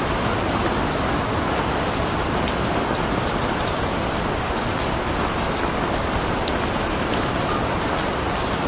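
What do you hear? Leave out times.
Gentle rain falling steadily: an even hiss with many single drops ticking sharply here and there.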